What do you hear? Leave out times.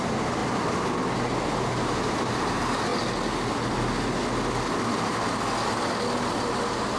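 A diesel multiple-unit train passes along the platform with a loud, rising rush of wheels and engine that holds.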